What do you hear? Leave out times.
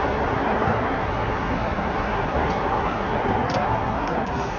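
Steady wind rush buffeting an action camera's microphone, with road rumble from a fixed-gear bicycle riding at speed along a bridge bike path.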